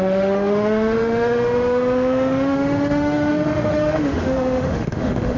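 Suzuki GSX-R sportbike's inline-four engine pulling hard at full throttle, its pitch rising steadily through the gear, with a brief break just after the start and a drop in pitch near the end. Wind rush runs underneath.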